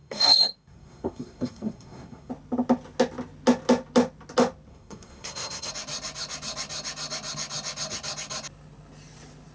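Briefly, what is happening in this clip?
A hand file rasping on the wooden neck joint of a violin, taking wood off so the neck sits lower and points to the centre of the body. It comes in three long runs of quick strokes.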